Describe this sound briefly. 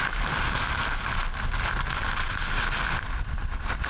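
Steady rush of wind buffeting a chest-mounted action camera's microphone, mixed with the hiss of spray thrown up as a barefoot water skier skims the water at speed behind a towboat.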